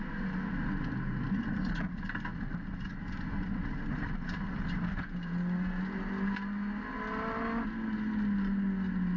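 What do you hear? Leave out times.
Lotus Exige rallycross car's engine heard from inside the car.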